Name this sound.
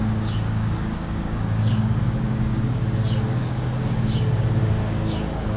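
bird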